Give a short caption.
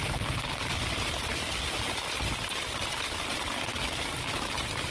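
Heavy rain falling steadily, a dense hiss full of small drop ticks.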